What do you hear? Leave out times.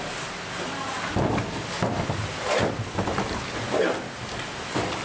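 Machete or cleaver chopping coconuts: a series of sharp strikes at irregular intervals, over a steady background hiss.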